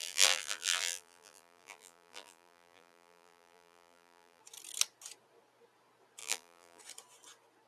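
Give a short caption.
Scissors cutting through a folded sheet of painted paper.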